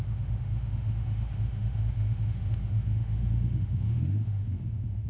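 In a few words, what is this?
car engine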